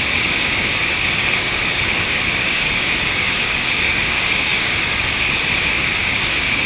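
Steady rush of stream water, an even hiss that does not change.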